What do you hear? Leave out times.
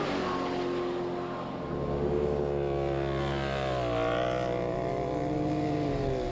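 Side-by-side rally buggy engines running under throttle on sand.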